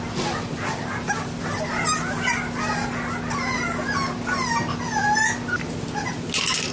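English bulldog puppies whimpering and squealing as they wrestle, many short, high-pitched cries one after another over a steady low hum. A short burst of noise comes about six and a half seconds in.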